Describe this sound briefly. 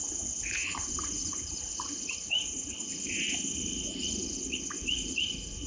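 Night insects, crickets, chirring steadily in a fast, even high pulse, with a thin steady whistle-like tone beneath and scattered short chirps from other animals.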